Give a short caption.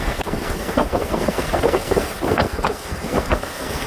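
Hurricane-force wind with wind-driven horizontal rain, howling and gusting without let-up and buffeting the microphone.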